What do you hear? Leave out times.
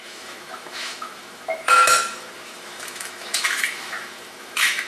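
Kitchen clinks from glass and china.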